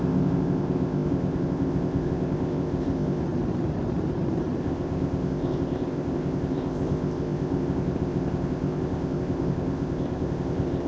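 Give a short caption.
Steady deep cabin drone of a Boeing 737-700 in flight: engine and airflow noise heard from a passenger seat, with no change in level.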